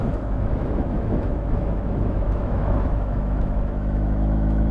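BMW R 1250 GS Adventure Rally's boxer-twin engine running as the motorcycle rides along, with wind noise over the microphone. The engine note wavers at first, then settles into a steady hum near the end.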